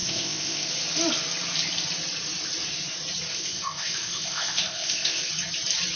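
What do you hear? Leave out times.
Tap water running into a sink while a skin mask is rinsed off by hand.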